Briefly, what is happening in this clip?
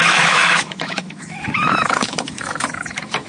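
Hens clucking, with scattered clicks and taps.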